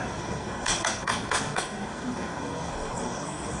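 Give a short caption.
A quick series of sharp taps or clicks.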